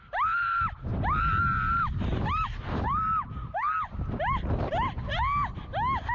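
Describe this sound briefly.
A woman screaming over and over as she drops and rebounds on a bungee cord.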